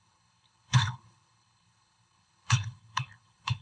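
Computer mouse clicking four times: one click about a second in, then three quicker clicks near the end, as the presenter advances a slideshow.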